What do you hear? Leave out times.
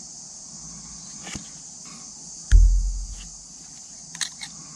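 Handling noise of a hand-held wooden swimbait being turned over.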